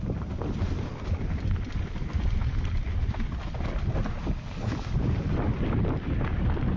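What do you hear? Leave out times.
Wind buffeting the microphone of a camera on a mountain bike riding fast downhill, a heavy, steady rumble, with many small clicks and knocks as the bike jolts over the rough, rocky trail.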